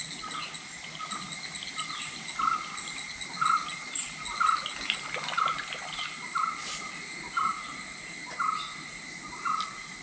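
Steady high-pitched insect drone, with a short animal call repeating about twice a second.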